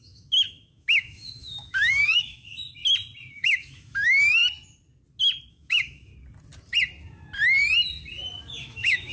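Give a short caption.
Horsfield's babbler (pelanduk semak) singing steadily.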